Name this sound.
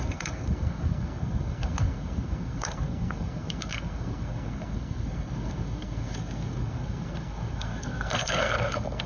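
toy truck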